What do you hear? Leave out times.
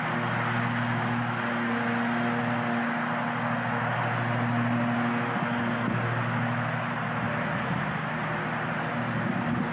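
WLToys V911 micro RC helicopter flying overhead.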